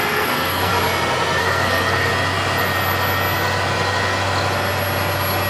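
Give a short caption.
Sherpa 4x4 electric winch running under load against applied brakes, starting abruptly with a steady motor whine and low hum. It is pulling strongly after eight weeks submerged in salt water.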